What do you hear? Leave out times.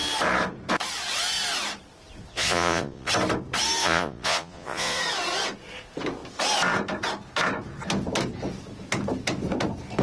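Cordless drill driving wood screws into a board, in about six short runs, the motor pitch rising and falling with the trigger and the load as each screw goes in.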